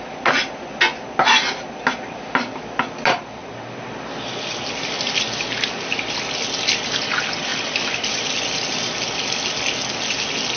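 A quick series of sharp knocks on a wooden cutting board, the last the loudest. Then tap water runs with a steady hiss for several seconds while the wet board is wiped down, cutting off near the end.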